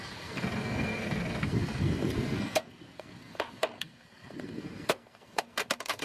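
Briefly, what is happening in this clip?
A car tyre slowly crushing a plastic toy dump truck and a bag of crunchy cheese puffs, with the plastic cracking and snapping and the snacks crunching over the car's engine running.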